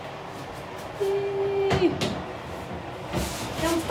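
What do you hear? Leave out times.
Oven door opened and a baking sheet slid onto the metal oven rack.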